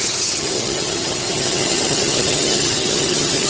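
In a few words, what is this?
CNC router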